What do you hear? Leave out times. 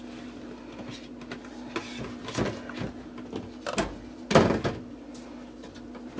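Scattered clinks and scrapes of a metal spoon in an opened can of cherry pie filling.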